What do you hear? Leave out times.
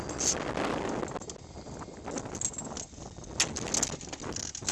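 A landing net is swung in over the side of a small boat with a rustle.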